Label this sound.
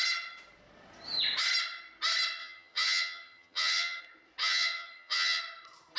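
parrot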